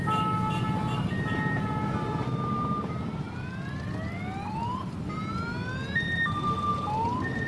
Leba, city center, bridge over Leba canal - biker's parade
a numerous group of bikers cursing around the city, cranking up the engines, spinning wheels, sputtering the exhaust pipes, showing off. crowds cheering the bikers.